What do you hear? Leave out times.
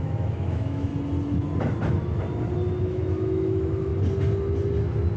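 Keio new 5000 series electric train heard from inside the passenger car while running, with the traction motors' whine climbing slowly in pitch as the train picks up speed over a steady wheel-and-track rumble.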